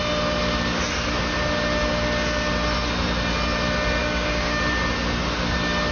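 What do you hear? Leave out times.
5-axis CNC router running, its spindle and bit milling a large block: a steady machine noise with several constant tones, and a few faint brief high ticks now and then.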